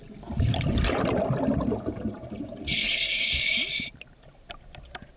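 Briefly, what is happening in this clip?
A scuba diver breathing through a regulator.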